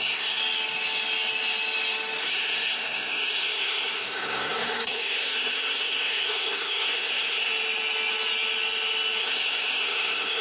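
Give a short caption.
Hitachi table saw running with a steady hum while its blade rips a pine board fed along the fence.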